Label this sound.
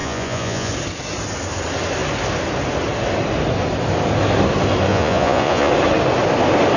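freight train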